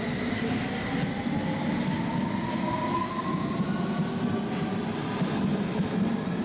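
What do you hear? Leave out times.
London Underground trains at a subway platform. A Central line train accelerates away with its traction-motor whine rising in pitch over rail and wheel noise.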